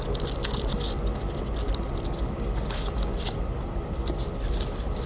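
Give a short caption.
Footsteps on grass and dry leaves moving away.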